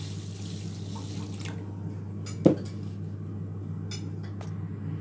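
Water pouring from a plastic measuring jug into a pan of uncooked rice, stopping about two seconds in. A few light knocks follow, one sharp knock about halfway through, over a steady low hum.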